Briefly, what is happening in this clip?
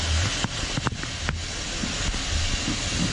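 A boat's engine running steadily, with wind on the microphone and a few sharp clicks and knocks.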